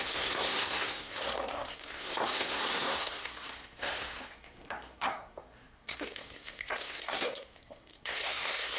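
Crumpled packing paper and plastic wrapping crinkling loudly in repeated bursts as glassware is unwrapped, with a couple of short glass clinks about five seconds in as a glass teapot lid is handled.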